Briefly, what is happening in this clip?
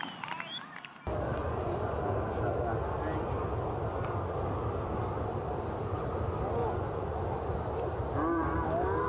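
Distant shouts and calls of players across an outdoor sports field.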